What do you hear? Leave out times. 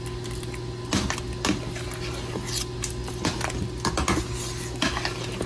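Metal spoon clinking and scraping against the sides and bottom of a stainless steel stockpot as thick soup is stirred: irregular sharp taps, about a dozen, over a steady low hum.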